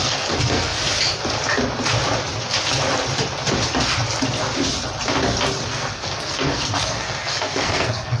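A wooden spoon stirring and turning a large pot of chopped raw leafy greens (cocoyam, dandelion, spinach and bitter leaves): the leaves rustle, and the spoon scrapes and knocks irregularly against the pot.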